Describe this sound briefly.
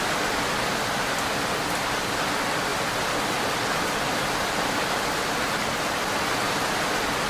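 Steady, dense rainfall: an even, unbroken hiss with a few faint drop ticks here and there.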